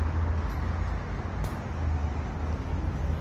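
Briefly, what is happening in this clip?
Steady low rumble and hiss of urban outdoor background noise, with a few faint clicks.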